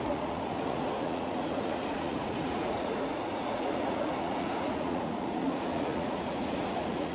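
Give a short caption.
Freight train of open-top wagons passing close at speed.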